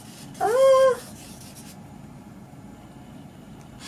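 Alcohol marker nib rubbing and scribbling on sketchbook paper, with one short, high-pitched squeak about half a second in.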